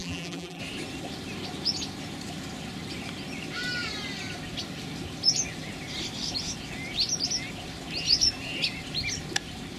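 White-fronted bee-eater calling: short, sharp, high chirps at irregular intervals, coming more often in the second half, with a brief wavering phrase about three and a half seconds in. A steady low rumble runs underneath.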